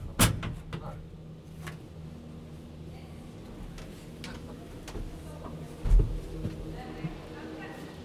Waldenburg, Ankunft mit Seilbahn
Ankunft mit der Seilbahn in Waldenbur von der Wasserfallen her, ruhige Fahrt, maximale Anzahl in der Luftseilbahn 4 Personen